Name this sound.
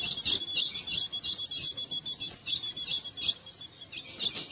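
grosbeak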